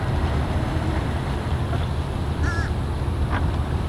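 A bird gives one short, wavering caw about two-thirds of the way through, with a fainter call just after. Under it runs a steady low rumble.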